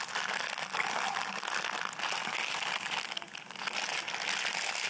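Plastic bag of frozen rice medley crinkling and crackling as it is handled, an irregular run of small crackles.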